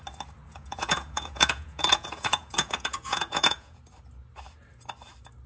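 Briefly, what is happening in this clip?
New spin-on oil filter being turned onto its threaded mount by hand.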